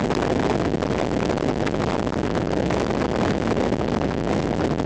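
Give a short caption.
Steady, even rush of road and wind noise from a car driving.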